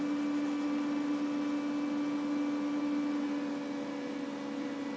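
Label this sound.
electrical hum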